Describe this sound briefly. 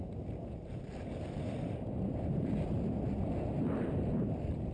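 Wind buffeting a GoPro's microphone as a skier runs downhill.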